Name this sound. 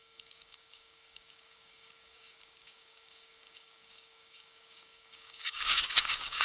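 footsteps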